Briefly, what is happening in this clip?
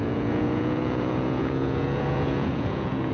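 Sport motorcycle engine under hard acceleration.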